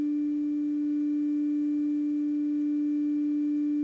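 Trio 9R-59D valve communication receiver sounding a steady low test tone through its loudspeaker, unchanging in pitch and level, with faint overtones. It is the audio modulation of the 455 kHz test signal injected through a loop aerial, demodulated by the set while its IF transformers are peaked.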